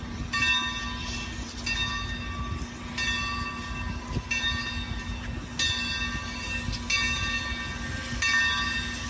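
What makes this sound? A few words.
locomotive bell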